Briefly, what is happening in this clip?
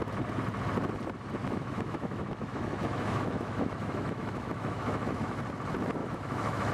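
A tour boat's engine running steadily with a low hum, under the rush of wind and water, with wind buffeting the microphone.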